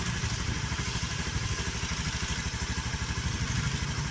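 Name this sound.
scooter engine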